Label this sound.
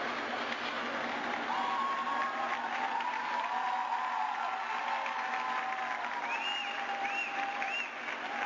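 horn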